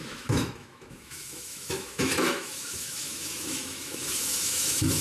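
A kitchen tap running into a stainless-steel sink while something is washed under it, the water getting louder in the second half. A sharp knock comes about half a second in, and a clatter of dishes about two seconds in.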